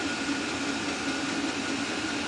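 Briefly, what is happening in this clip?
Vevor diesel air heater running steadily: a constant hum with a higher whine above it.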